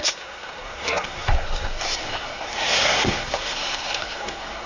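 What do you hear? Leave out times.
Handling noise of a plywood board being positioned on a wooden table-saw crosscut sled.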